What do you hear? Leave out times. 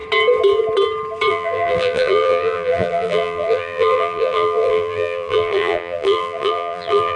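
Bells hung on camels' necks clanking irregularly as the herd moves, several bells of different pitches ringing over one another.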